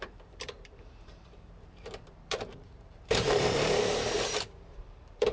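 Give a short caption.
Stuck scrap metal being worked loose by hand: scattered knocks and clicks of metal.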